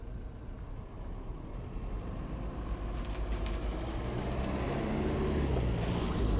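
A motor vehicle's engine running with a low rumble, getting gradually louder toward the end.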